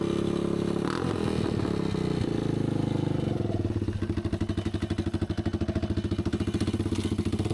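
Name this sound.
engine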